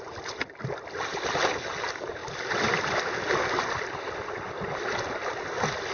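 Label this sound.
water splashing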